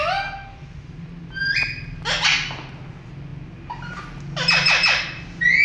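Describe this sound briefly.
Alexandrine parakeet calling.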